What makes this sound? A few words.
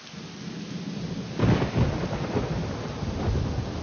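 thunderstorm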